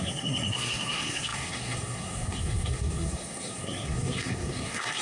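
Open-field rural ambience: small birds chirping, one giving a rapid trill of short, slightly falling notes for about a second and a half near the start, over a low rumble of wind. A sudden, louder noisy burst comes near the end.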